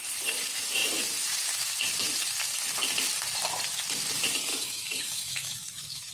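Ginger-garlic paste sizzling in hot oil in a metal kadai, stirred with a steel spoon that scrapes and ticks against the pan. The loud sizzle eases off near the end.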